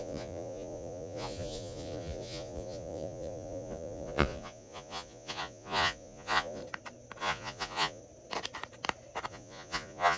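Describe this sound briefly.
A thin metal tool scraping and clicking in the pans of a plastic makeup palette, digging out pressed eyeshadow and cream colour. It comes in irregular runs of sharp scratches and taps.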